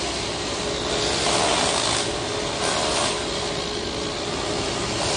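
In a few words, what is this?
digging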